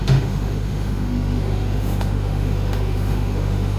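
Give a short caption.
Diesel engines of a Tata Hitachi EX70 excavator digging and loading soil and of an idling Mahindra tractor, a steady low drone.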